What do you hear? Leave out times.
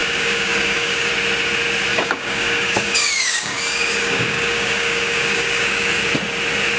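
Crosscut Solutions CS24P pop-up cut-off saw running with a steady hum.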